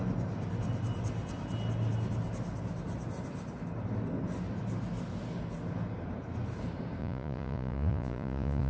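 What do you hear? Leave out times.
A pen scratching in short strokes on paper while drawing, over a steady low hum.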